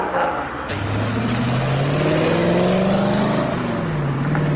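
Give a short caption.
A string of cars accelerating hard away one after another. Each engine climbs in pitch and drops back at every upshift, about seven runs in all.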